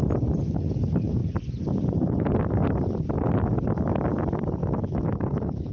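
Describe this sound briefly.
Wind buffeting the microphone outdoors: a loud, low, gusty rumble that swells and dips irregularly.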